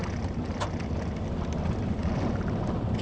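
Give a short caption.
Steady low rumble of a car driving on a gravel road, heard from inside the cabin, with wind noise.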